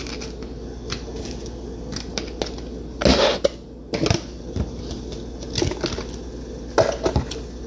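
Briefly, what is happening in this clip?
A chef's knife cutting watermelon on a wooden cutting board, with a few sharp knocks of the blade on the board scattered through. The light crinkle and knock of a clear plastic deli container as watermelon chunks are packed into it.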